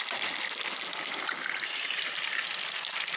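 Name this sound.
frying food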